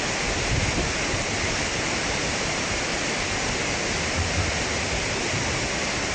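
Flash-flood water in a wadi rushing steadily, muddy floodwater churning through standing waves.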